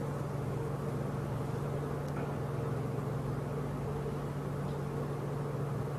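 A steady low hum over a constant background hiss, unchanging throughout, with no speech.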